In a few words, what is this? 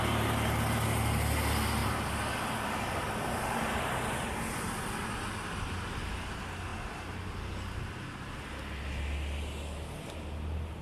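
car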